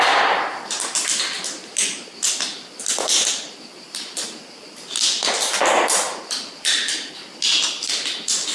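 Water drops falling from the ceiling of a karst cave, dripping at irregular intervals with about a dozen sharp plinks. Each plink echoes in the large chamber; the loudest come just after the start and about five and a half seconds in.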